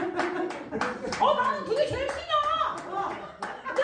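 Hand claps, sharp and uneven at about three or four a second, with a voice talking over them.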